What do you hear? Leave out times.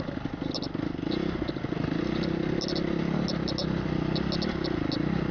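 Off-road motorcycle engine running at varying revs on a rough gravel trail, its pitch rising and falling as the throttle opens and closes, with stones clattering and ticking against the bike.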